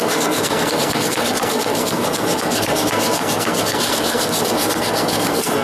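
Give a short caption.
Hand filing on a Belgian M1924 bayonet's wooden grip scales where they meet the guard: steady, rapid scraping strokes that smooth and blend the scales into the fittings.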